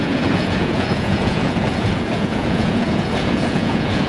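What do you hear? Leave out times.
Freight train's high-sided open wagons rolling past close by: a steady rumble and rattle of steel wheels on the rails, with clickety-clack over the rail joints.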